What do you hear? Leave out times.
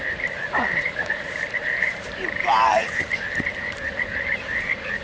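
A chorus of frogs calling steadily in a fast pulsing trill, with a few other wavering calls breaking through now and then and a few short clicks.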